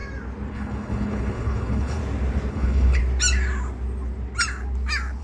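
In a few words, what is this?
puppy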